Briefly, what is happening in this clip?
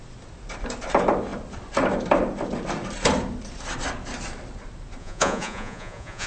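A welded steel bar scraping and knocking against the aluminium fuselage frame as it is worked into place by hand for a test fit: a run of irregular scrapes and knocks.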